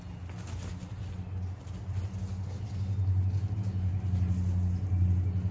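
A low, steady engine hum that grows louder about two seconds in.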